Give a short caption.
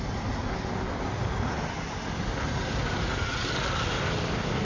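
City street traffic: a steady low rumble of vehicles.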